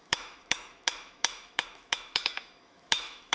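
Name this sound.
anvil hammering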